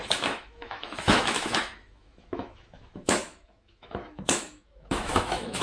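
Cardboard shipping box being torn open by hand: packing tape ripping and cardboard flaps crackling in about half a dozen short, sharp bursts, the longest about half a second in.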